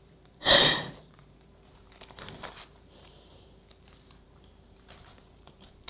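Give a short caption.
Yu-Gi-Oh trading cards being handled by hand.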